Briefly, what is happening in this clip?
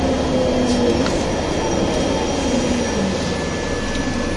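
Scania OmniLink city bus driving, its engine and drivetrain running steadily as heard inside the passenger cabin, with faint tones that slide up and down in pitch.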